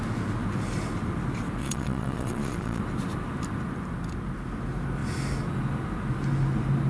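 Steady low rumble of idling engines and road traffic, heard from inside a car, with a few faint clicks; a low engine hum grows louder near the end.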